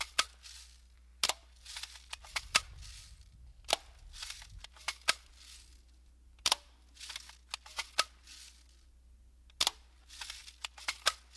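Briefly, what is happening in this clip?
Daisy Grizzly 840C single-pump air rifle fired in quick succession.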